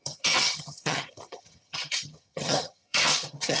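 Cardboard shipping case being torn open by hand: the top seam and flaps ripping and crunching in four or five loud, sharp bursts.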